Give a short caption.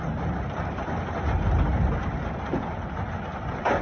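Steady rain falling during a hailstorm.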